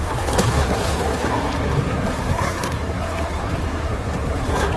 monheim, rhein bei hochwasser
frühjahr 07 nachmittags - rheinhochwasser ruhig und langsam ziehend, gluckern bei umspültem anlegestand - monoaufnahme direkt mikrophonie
soundmap nrw - sound in public spaces - in & outdoor nearfield recordings